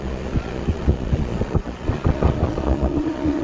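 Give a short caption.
A moving passenger train coach runs over the rails, with a steady rumble, occasional sharp wheel knocks at rail joints, and wind at the open window.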